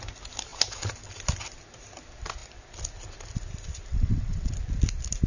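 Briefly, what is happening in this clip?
Hands packing a small cardboard box: cellophane-sleeved sticker sheets and snack packets crinkling and rustling, with scattered sharp taps and clicks as items are set down. Recurring low bumps of hands and box against the table.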